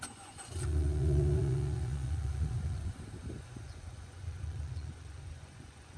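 Subaru Forester Sport's 1.8-litre turbo flat-four starting, heard at the twin tailpipes of its STI sport muffler: a short crank, the engine catches about half a second in and runs fast for a couple of seconds, then drops back to a steady idle.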